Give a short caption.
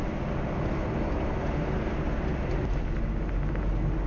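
Cab-over camper motorhome driving on an expressway, heard from inside the cab: a steady low drone of engine and road noise.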